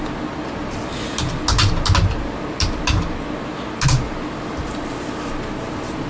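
Computer keyboard typing: a scatter of quick key clicks over about three seconds, ending with one louder click about three and a half seconds in as the search is entered.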